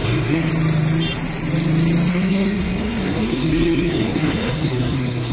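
Street traffic: car engines running and driving past close by, a continuous drone that slowly rises and falls in pitch.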